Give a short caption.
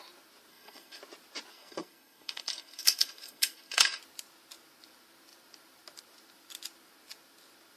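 Hands working sticky tape and cardboard close to the microphone: irregular clicks and crackles.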